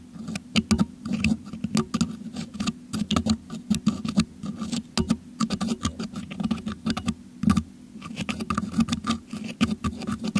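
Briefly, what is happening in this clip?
Metal dental hook picking and scraping crushed meringue out of a Blue Yeti microphone's metal grille, heard close up through that same microphone: a dense, irregular run of sharp clicks and scratches.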